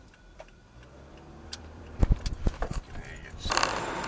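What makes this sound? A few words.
car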